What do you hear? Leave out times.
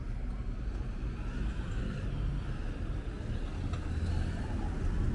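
Busy city street ambience.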